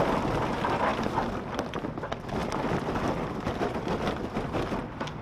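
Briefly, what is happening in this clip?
Charcoal briquettes poured from a paper bag into a steel grill barrel, clattering and rattling onto the charcoal grate in a continuous patter of clicks that comes in uneven surges as the bag is tipped.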